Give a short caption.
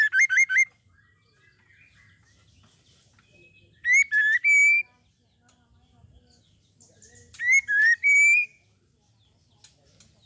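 Female white-rumped shama calling.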